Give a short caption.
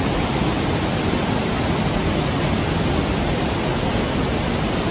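Flash-flood torrent of muddy water rushing down a street channel: a steady, even rushing noise.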